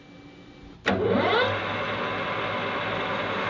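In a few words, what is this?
lathe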